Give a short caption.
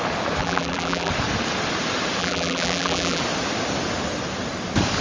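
Choppy sea surf washing up the shore in a steady rush, with wind buffeting the microphone in a few low gusts.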